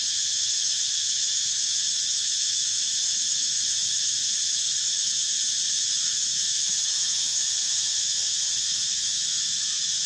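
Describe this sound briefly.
Steady, loud chorus of insects droning without a break.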